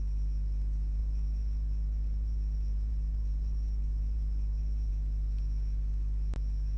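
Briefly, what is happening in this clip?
A steady low rumble and hum that does not change.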